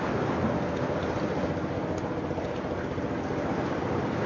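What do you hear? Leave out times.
Sea surf and wind: a steady rushing noise.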